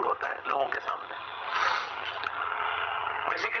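A man speaking in a lecture, with a stretch of hiss in the middle and a steady low electrical hum underneath.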